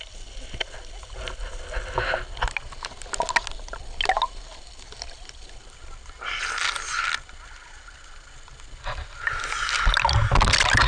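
Water splashing and sloshing around swimmers in the sea, with scattered small splashes and a louder burst of splashing about ten and a half seconds in.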